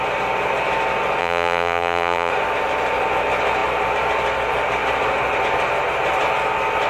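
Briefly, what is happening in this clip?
Homemade abrasive chop saw's electric motor running steadily with the cut-off disc spinning free after a cut through steel tube.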